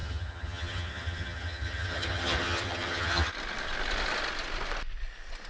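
A Land Rover Defender 4x4 drives up a dirt track, its engine and tyres getting louder as it approaches, over wind rumbling on the microphone. The sound cuts off suddenly about four and a half seconds in.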